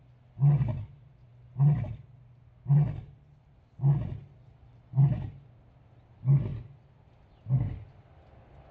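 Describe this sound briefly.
Male lion roaring in a full bout of about seventeen calls.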